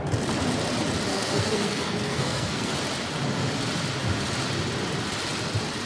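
Dense, rain-like patter of many press camera shutters clicking at once, with the hubbub of a crowded room.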